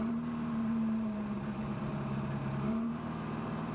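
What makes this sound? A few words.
car engine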